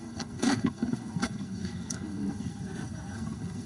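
Low background murmur of distant voices over a steady low hum, broken by a few sharp clicks and knocks in the first two seconds.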